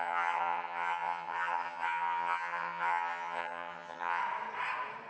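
A dog barking rapidly and repeatedly, high-pitched yaps about three a second, pausing briefly near the end before starting again.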